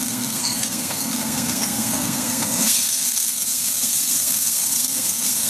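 Whole cumin seeds and chopped soaked red chilies sizzling in hot oil in a wok, blooming to flavour the oil. About two and a half seconds in, a wooden spatula starts stirring them and the sizzle turns louder and brighter.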